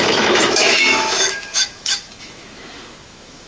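Pillar drill running, its motor hum cutting off under half a second in and the whir dying away over the next second. A few light metallic clinks follow.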